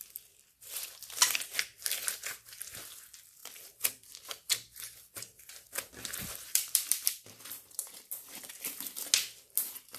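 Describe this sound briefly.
Clear store-bought slime packed with foam beads and glitter being squeezed, poked and stretched by hand, giving an irregular string of wet crackles, clicks and pops.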